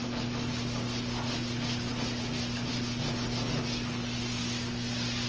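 Whiteboard eraser rubbing across a dry-erase board in quick, repeated back-and-forth strokes, over a steady low hum.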